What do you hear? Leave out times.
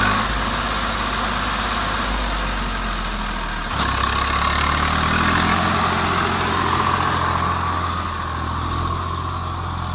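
Swaraj 744 FE tractor's three-cylinder diesel engine running while the tractor is stuck in mud.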